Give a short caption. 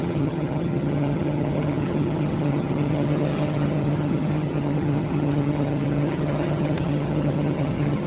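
Inside a moving city bus: steady engine and road noise, with a low hum that drifts slowly in pitch as the bus changes speed.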